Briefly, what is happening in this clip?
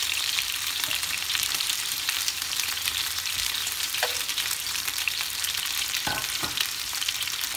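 Marinated chicken wings sizzling as they pan-fry in a nonstick frying pan, a steady hiss, with a few faint clicks as chopsticks turn the pieces.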